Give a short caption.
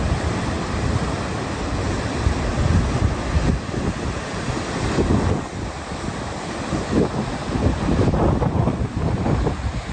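Wind buffeting the microphone over the wash of surf breaking on a rocky shore. It gusts and eases, with a couple of brief lulls.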